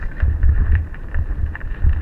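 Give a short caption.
Mountain bike descending a dirt singletrack: tyres rumbling over the bumpy trail with frequent irregular knocks and rattles from the bike, and wind buffeting the microphone.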